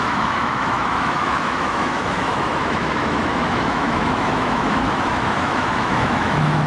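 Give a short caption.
Jet engines of airliners taxiing at idle power, a Boeing 737 and an Airbus A320, making a steady rushing noise.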